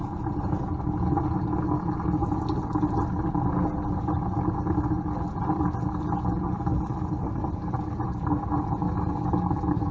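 Water from a kitchen sink's pull-out sprayer running steadily, rinsing dreadlocks over the sink.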